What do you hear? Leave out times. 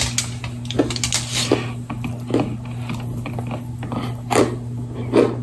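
Cornstarch brick being bitten and chewed close to the microphone.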